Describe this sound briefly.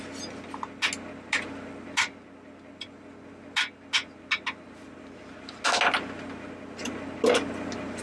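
Scattered light clicks and taps of a small screwdriver and fingers on the hard plastic base of a porcelain teacup figurine as its Phillips screws are worked out, over a faint steady hum.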